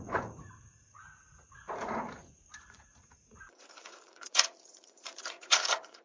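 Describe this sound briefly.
Metal parts of a kayak roof rack and its bolts clinking and knocking as they are fitted together by hand: an irregular series of clicks and taps.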